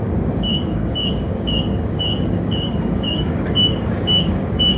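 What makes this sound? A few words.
streetcar door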